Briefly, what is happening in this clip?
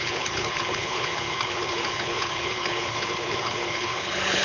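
KitchenAid Artisan stand mixer running with its flat paddle beating softened cream cheese.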